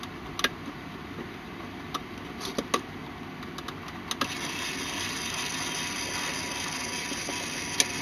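Small LEGO electric motor whirring steadily as it turns the plastic crankshaft and pistons of a LEGO Technic fake inline-four engine, with a few light plastic clicks. The whir gets a little louder and brighter about halfway through.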